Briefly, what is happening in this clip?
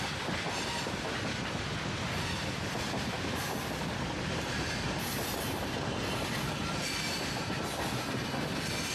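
Railway wagons rolling past on the track, wheels clattering over the rail joints.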